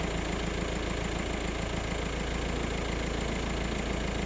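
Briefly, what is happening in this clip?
Car engines idling steadily.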